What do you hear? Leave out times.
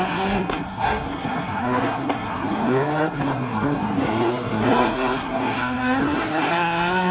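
Drift car engine revving hard.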